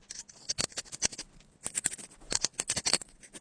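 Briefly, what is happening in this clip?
Metal pick scraping and clicking inside a phone's USB-C charging port, close up: a run of irregular sharp scratches and ticks as packed lint is dug out of the port.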